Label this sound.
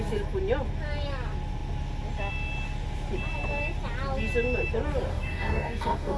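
bus engine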